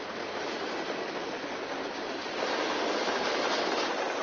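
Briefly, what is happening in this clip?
Freight cars of a long mixed train rolling past close by.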